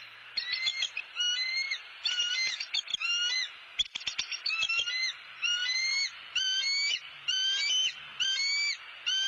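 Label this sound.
bald eagle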